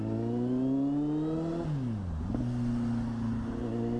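Kawasaki Z800's inline-four engine pulling away under throttle. The revs climb steadily for about two and a half seconds, dip sharply and recover, then hold steady.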